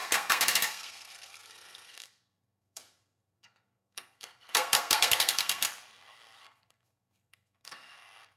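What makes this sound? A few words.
impact driver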